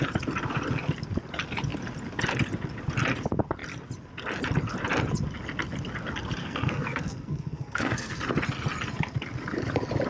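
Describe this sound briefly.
Mountain bike descending a dirt trail at speed: tyres rolling over hardpack and loose gravel, with the bike rattling and knocking over bumps and wind rushing over the camera's microphone. The noise rises and falls constantly with the terrain.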